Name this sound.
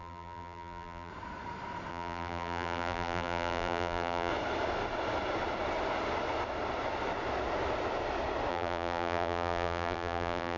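freight train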